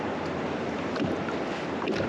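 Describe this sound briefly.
Water and wind noise around a small fishing boat.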